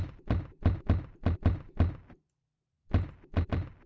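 A kick drum sample made from a recorded guitar case slam, bit-crushed and saturated in Native Instruments Battery. It is triggered in a quick even pattern of about four deep hits a second, stops for under a second about two and a half seconds in, then starts again, while its low-pass filter cutoff is swept.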